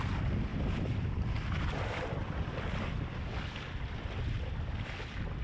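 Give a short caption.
Wind buffeting the microphone over the steady wash of water and surf on a shallow reef flat.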